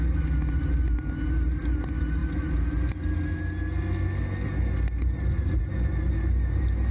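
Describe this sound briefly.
Škoda Felicia rally car's engine, heard from inside the cabin and driven hard along a stage: a loud, continuous engine note that climbs and falls repeatedly as the driver accelerates, shifts and lifts, over a heavy steady rumble of road and cabin noise.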